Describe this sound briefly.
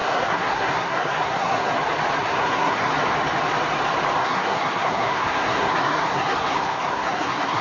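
JR Shikoku KiHa 32 diesel railcar pulling away from the platform and rolling past, its diesel engine running steadily under load as it moves off.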